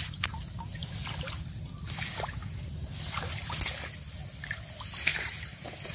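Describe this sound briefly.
Shallow muddy water sloshing and trickling in small irregular splashes as someone wades through it.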